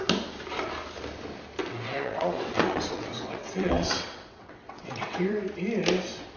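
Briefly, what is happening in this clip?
A cardboard product box being opened by hand: flaps pulled apart and folded back, cardboard scraping and rustling, with several sharp knocks and clicks as it is handled on a wooden table.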